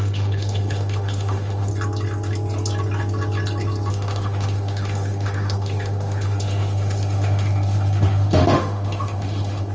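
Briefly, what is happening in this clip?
Wort trickling and dripping from a recirculation return pipe onto the mash grain bed, over the steady hum of the recirculation pump.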